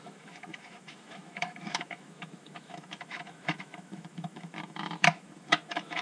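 Irregular small plastic clicks and taps from fingers working parts inside a Tiko 3D printer's clear plastic housing while the feed tube is fitted back on, with two louder sharp clicks a little past the middle.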